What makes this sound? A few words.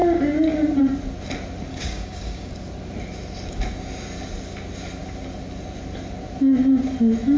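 humming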